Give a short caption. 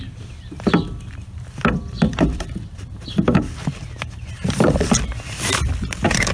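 Irregular metal clicks, taps and clinks of hands and tools working a clutch master cylinder into place behind the pedals of a 2006 Toyota Tacoma.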